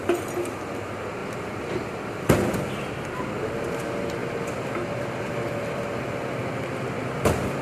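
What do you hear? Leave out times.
Scania P310 rear-loader refuse truck's diesel engine running while its rear hopper is worked.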